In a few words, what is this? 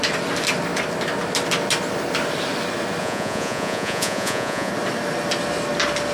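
film platter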